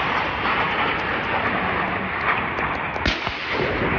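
Steady jet roar of a low-flying Su-25 attack jet's twin turbojets passing overhead, with a single sharp bang a little over three seconds in.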